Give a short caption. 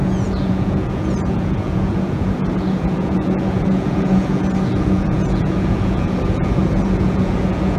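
X'Trapolis electric suburban train running slowly along the platform, a steady low electric hum over the rumble of the wheels on the rails.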